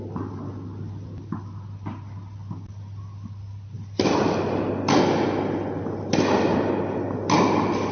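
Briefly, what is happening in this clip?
Tennis rally on an indoor carpet court.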